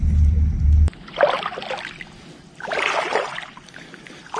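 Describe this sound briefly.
Footsteps wading through shallow seawater.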